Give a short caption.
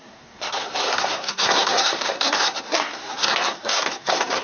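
Thin metal plates of a hinged folding camping-stove windscreen clattering and clicking against each other as the panels are folded together. It comes in several short bursts.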